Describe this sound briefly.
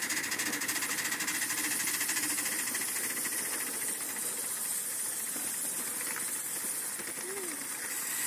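Ride-on live-steam miniature locomotive running along the track, a steady mix of steam, exhaust and wheels on rail.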